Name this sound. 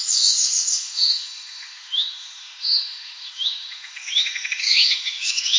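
bird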